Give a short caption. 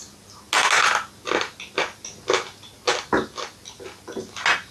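A person biting and chewing a hard, dense chunk of dried edible clay: irregular sharp crunches as it breaks between the teeth.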